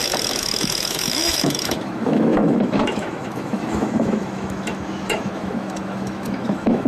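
Sailboat winch ratcheting steadily as a halyard is hauled in, cut off abruptly about one and a half seconds in. After that come a few sharp metal clicks of a snap shackle being handled.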